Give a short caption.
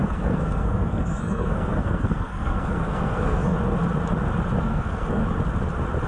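Steady, loud wind rush over a bike-mounted camera's microphone at race speed, about 25 mph, mixed with tyre and road noise from a pack of road bikes.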